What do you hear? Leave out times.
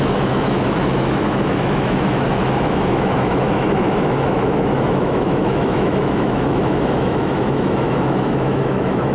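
Steady loud rumble of subway trains running through an underground station.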